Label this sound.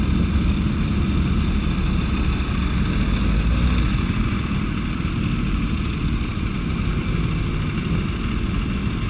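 motorcycle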